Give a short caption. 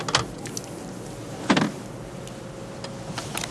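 Sharp metallic clicks and clacks as a semi-automatic pistol is handled, several separate clicks with a duller thump among them.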